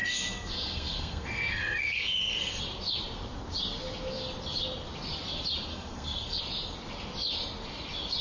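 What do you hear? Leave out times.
Songbirds singing and chirping.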